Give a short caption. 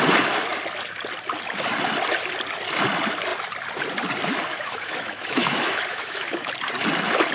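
Water lapping and splashing in irregular strokes.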